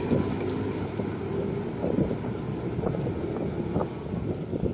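Wind buffeting the microphone and road rumble while riding along a concrete road, with a few sharp knocks a second or so apart.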